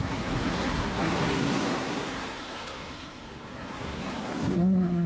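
Waves washing onto a rocky shore, the surf swelling and falling back. About five seconds in comes a short, low tone.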